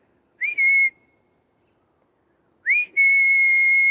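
Whistling to call a dog: a short whistle, then a longer one held about a second and a half, each sliding up at the start and then holding one steady pitch.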